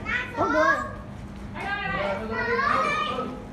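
Children's voices talking and calling out excitedly in two short stretches, over a faint steady low hum.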